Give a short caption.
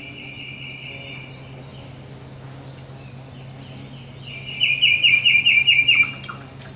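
Songbird singing.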